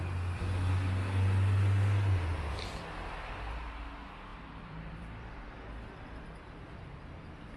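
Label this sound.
car engine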